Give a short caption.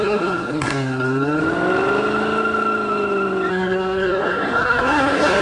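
Dodge Charger doing donuts: the engine revs swing up and down while the spinning tyres squeal in a steady high tone.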